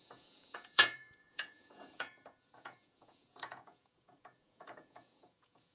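Metal parts clicking, knocking and clinking as the motor part is handled and seated on a press, with one sharp ringing metallic clink about half a second in and a run of smaller irregular clicks after it.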